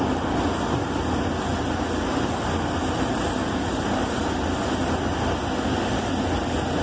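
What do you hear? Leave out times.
SEPTA Silverliner IV electric commuter train coming to a stop.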